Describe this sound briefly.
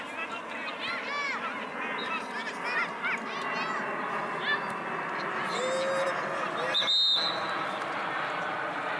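Scattered voices of youth soccer players and coaches calling across an open field, many short distant shouts over a steady outdoor background.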